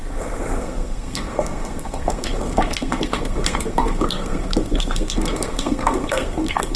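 Half-and-half pouring from a carton spout into a glass measuring cup: faint, irregular glugging and splashing of the liquid.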